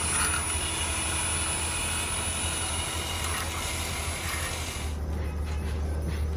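Electric hand drill running as it bores into a steel gun receiver clamped in a vise, a steady whine with metal cutting. About four and a half seconds in it gives way to a steadier low machine hum.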